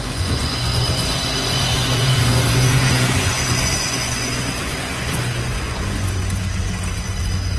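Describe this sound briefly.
N-gauge Kato TGV Sud-Est model train running slowly on its track, its ESU LokSound 5 decoder playing TGV running sounds through the model's small speaker as a low hum with hiss.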